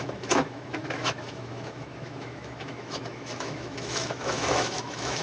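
Cardboard box and plastic packaging being opened by hand. Scattered small clicks and scrapes, with one sharp snap about half a second in, then a stretch of rustling packaging toward the end.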